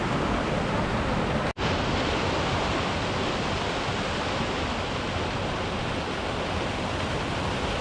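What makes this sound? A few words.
rushing water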